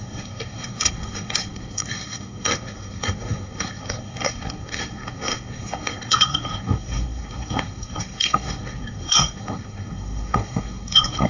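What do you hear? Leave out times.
Close chewing and crunching of food, with a metal spoon and fork clicking and clinking against a ceramic bowl at scattered moments.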